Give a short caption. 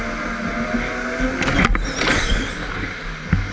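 Go-kart running on an indoor track, heard from the driver's seat. Its motor note dips and rises through the corners.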